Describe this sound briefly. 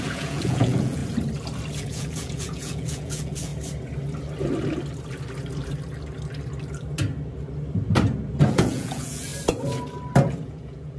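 Tap water running and splashing into a stainless-steel sink as rice is rinsed in a mesh strainer and the cloudy rinse water drains into a steel bowl.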